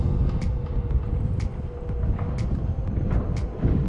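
Onewheel GT riding along pavement: wind buffeting the microphone and the tyre rumbling over the path, under a steady whine from the electric hub motor that shifts slightly in pitch as the speed changes.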